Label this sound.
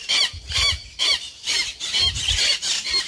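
footsteps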